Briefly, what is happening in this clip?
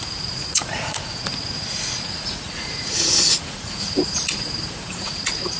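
An insect trilling at a high pitch in short on-and-off bursts, with scattered sharp clicks and taps from handling food and utensils.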